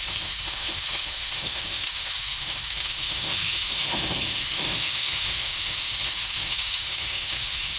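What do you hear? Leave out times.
Marinated mutton chops sizzling steadily on a hot, lightly oiled grill pan.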